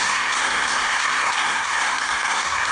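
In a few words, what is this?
applause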